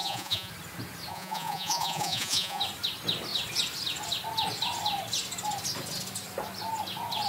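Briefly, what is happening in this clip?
Birds calling.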